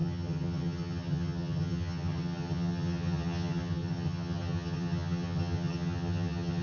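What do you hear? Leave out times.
Steady low rumble of distant vehicle traffic.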